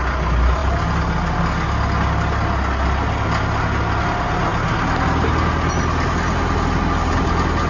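Forklift engine running, shifting in speed a couple of times as it works the slab bundles out of the rack.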